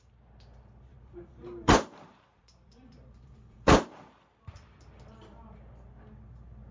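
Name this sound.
pistol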